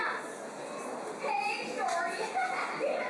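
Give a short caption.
Choral speaking: a large group of school students reciting a text together in unison, their voices moving through the phrases as one.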